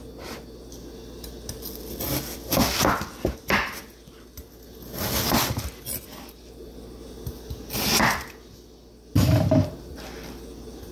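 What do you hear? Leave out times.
Large kitchen knife cutting watermelon on a wooden cutting board: about ten separate cuts and knocks, each stroke swelling briefly and ending sharply as the blade meets the board, with a couple of duller thumps.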